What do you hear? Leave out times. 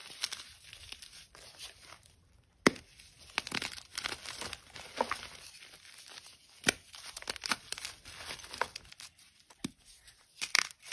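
Blocks of dyed gym chalk crushed and crumbled in the hands: dry crunching and crumbling, broken by sharp snaps as pieces break apart.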